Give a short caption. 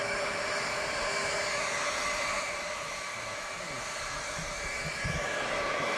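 Jet engines of Air Force One, a Boeing 707, running on the ground with a steady high whine.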